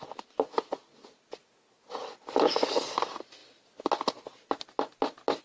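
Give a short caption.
Handling noise of plastic pony toys and the camera.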